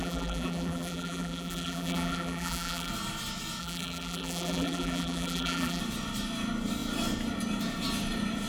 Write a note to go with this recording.
contact mics on fence wire catching wind and grass sounds